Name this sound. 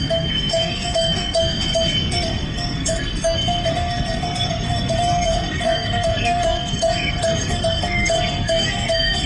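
cowbell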